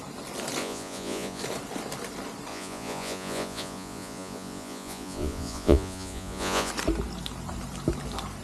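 Dry cat food rattling out of a plastic bag onto a plate, then kittens crunching the kibble, heard as many small scattered ticks. About five and a half seconds in there is a low rumble with a loud thump, and another thump comes near the end.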